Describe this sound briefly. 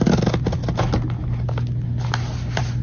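Hands opening a cardboard blind box: packaging rustling and tearing.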